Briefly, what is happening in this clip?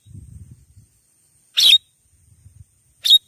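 Javan myna (jalak kebo) calling loudly: short, sharp, repeated notes at uneven intervals.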